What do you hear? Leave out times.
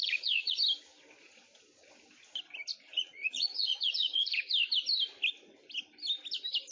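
A caged kecial kuning, a yellow white-eye, singing loud bouts of rapid, closely packed chirping notes.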